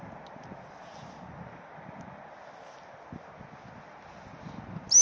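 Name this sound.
dog whistle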